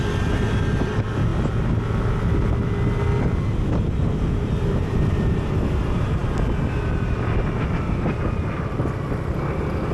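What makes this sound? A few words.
scooter engine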